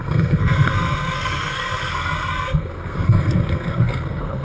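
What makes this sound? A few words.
scuba bubbles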